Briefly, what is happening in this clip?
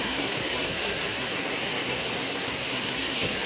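Ocean surf breaking and washing onto a sandy beach, a steady rush of noise that rises and falls slowly.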